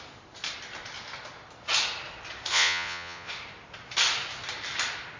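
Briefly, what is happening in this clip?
Steel mesh kennel panels of expanded metal and welded wire rattling, scraping and knocking as they are handled and joined with drop-in connecting pins.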